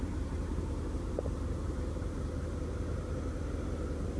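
Steady low background rumble with a hiss above it, broken by two faint short ticks about a second and a half apart.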